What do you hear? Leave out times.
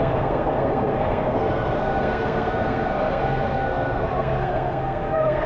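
Subway train running, heard from inside the car.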